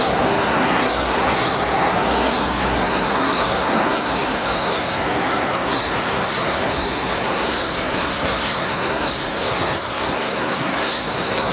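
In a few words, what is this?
insects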